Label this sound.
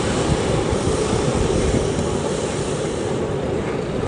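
machinery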